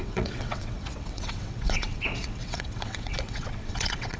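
Scattered small clicks and rattles of a Canon EOS-1V's plastic battery holder being handled, with the 2CR5 lithium battery inside it, and one sharp click about four seconds in.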